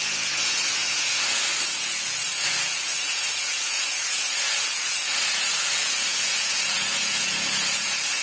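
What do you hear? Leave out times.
Electric angle grinder with a sanding disc running steadily against a steel knife blade, grinding and polishing it: a steady motor whine over a constant hiss.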